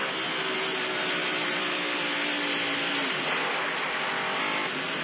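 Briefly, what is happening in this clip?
Lancia-derived 2.5-litre V8 of a 1950s Ferrari Grand Prix car at racing speed, its revs climbing and dropping back several times as it accelerates, shifts and slows for corners.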